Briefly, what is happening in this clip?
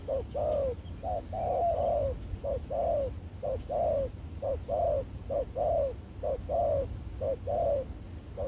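Spotted doves cooing: repeated phrases of low, soft coos, one after another.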